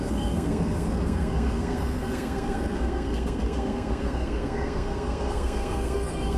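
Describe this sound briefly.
Norfolk Southern double-stack intermodal freight train rolling past at close range: a steady loud rumble of wheels on rail, with faint wheel squeal coming and going.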